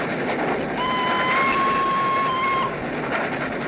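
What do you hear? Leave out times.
A steam locomotive's whistle blowing two long, steady blasts over the constant running noise of the train.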